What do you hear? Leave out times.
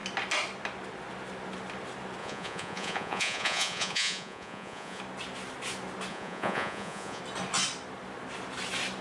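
Screwdriver and hands working on the top cover of an Evinrude 3 hp outboard motor.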